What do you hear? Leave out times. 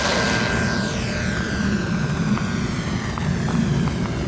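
Electric ParkZone T-28 RC model plane making a low pass.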